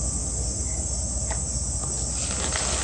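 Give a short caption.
Steady high-pitched chorus of insects, a thin continuous trill with no pauses.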